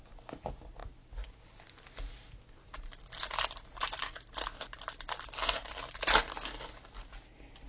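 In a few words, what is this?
card pack wrapper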